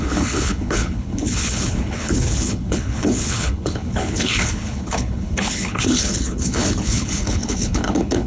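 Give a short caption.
Paper being folded and creased by hand: a patterned paper strip pressed over the edge of cardstock, with faint, irregular rustles and scratchy strokes as fingers slide along the fold.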